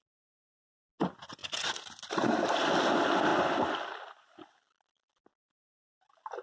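A dog splashing into lake water and swimming out, water sloshing for about three seconds and then fading. A few short crunches near the end.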